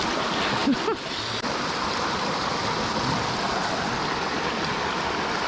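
Small rocky mountain stream running over a shallow cascade, a steady even rush of water. A short voice sound is heard about a second in.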